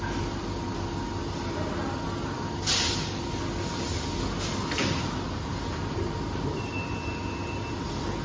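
PCB exposure machine and factory equipment running with a steady hum, broken by a short burst of hiss about two and a half seconds in and a sharper, shorter hiss with a click about two seconds later. A brief high beep sounds near the end.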